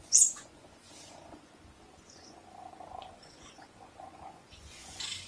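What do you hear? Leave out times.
Kitten purring while being petted, a faint low rumble.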